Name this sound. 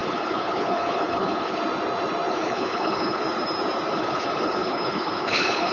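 workshop machinery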